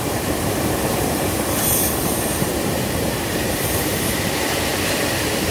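Diesel locomotive under way, heard from inside the driver's cab: a steady engine drone mixed with the rumble of the wheels on the rails.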